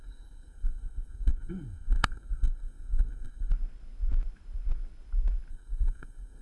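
Footsteps on a dirt and gravel field, about three steps every two seconds, starting about half a second in, over a low rumble of wind buffeting the microphone.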